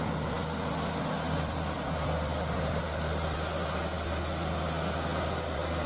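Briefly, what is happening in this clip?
Hino 300 (Dutro) light dump truck's diesel engine pulling steadily under a load of sand, a loud low drone.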